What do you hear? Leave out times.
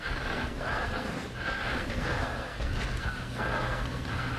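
Hardtail mountain bike rolling down a dirt and gravel trail: tyre noise with the rattle of the frame and chain over the rough ground, and wind on the camera microphone.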